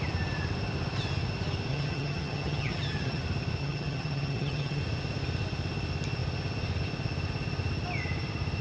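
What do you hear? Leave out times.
Outdoor ambience: a steady low rumble under a steady high-pitched whine, with about a dozen short chirps that each fall quickly in pitch, scattered throughout.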